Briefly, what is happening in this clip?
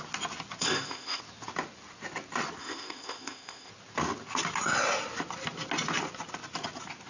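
Scattered light clicks, taps and scratches of small wooden and metal parts of a toy wagon being handled and fitted.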